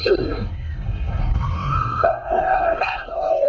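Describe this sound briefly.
Recorded howling played through a car's speakers: long, overlapping howls that glide up and down in pitch, over the low rumble of the car on the road.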